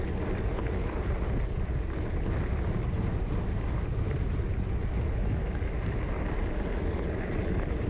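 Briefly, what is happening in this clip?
Steady rushing wind noise on the microphone of a camera riding along on a mountain bike.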